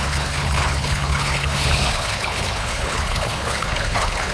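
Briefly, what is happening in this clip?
Water running across a concrete floor and spilling in a thin sheet over a step's edge: a steady trickling splash.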